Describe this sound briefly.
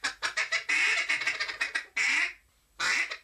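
Cadence duck call blown by mouth, imitating a duck.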